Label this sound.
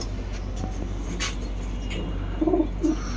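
pigeon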